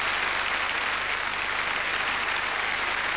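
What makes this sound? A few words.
audience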